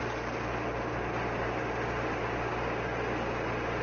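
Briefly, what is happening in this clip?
Baroness LM320AF ride-on front-deck mower's 20 hp engine running steadily while mowing tall grass.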